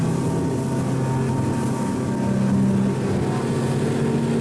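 Twin Yamaha 250 outboard motors running at speed, a steady drone, with water rushing past the hull.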